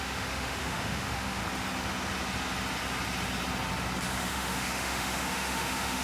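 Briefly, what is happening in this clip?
Broce RJ300 four-wheel road broom running steadily as it drives, an even engine hum under a broad rushing noise.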